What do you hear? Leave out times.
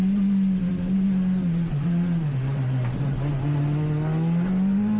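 Citroën C2 Super 1600 rally car's 1.6-litre naturally aspirated four-cylinder engine being driven hard. It fades in.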